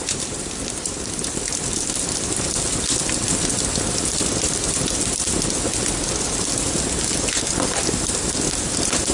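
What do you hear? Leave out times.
Wood campfire burning: irregular sharp crackles and pops, some much louder than others, over a steady low hiss of the flames.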